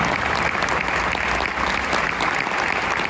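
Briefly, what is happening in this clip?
Concert audience applauding steadily, a dense clatter of many hands, with sharp claps from close by standing out above the rest.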